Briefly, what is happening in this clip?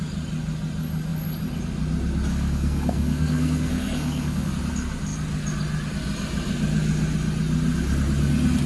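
Car engine and road rumble while driving slowly, the engine note rising and easing a few times.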